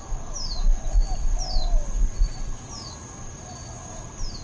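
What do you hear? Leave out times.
Outdoor ambience.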